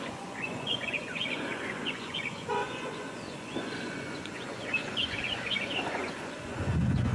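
Birds chirping in open countryside, with a short vehicle horn toot about two and a half seconds in. Footsteps on a gravelly road start near the end.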